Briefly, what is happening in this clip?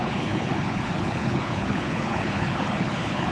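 Airbus A320 on final approach.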